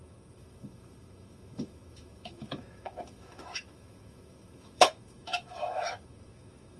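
Soft clicks and taps of a spoon against a plastic bowl while mashed potatoes are scooped out into a glass baking dish. One sharper click about four and a half seconds in, followed by a short scrape.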